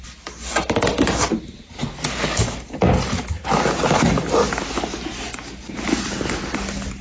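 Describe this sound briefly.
Unboxing sounds: a satin ribbon being untied, the cardboard box and lid handled with soft thunks and scrapes, and a fabric dust bag rustling as a handbag is drawn out of it. Many short knocks and rustles follow one another.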